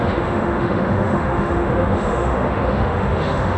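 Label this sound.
vehicle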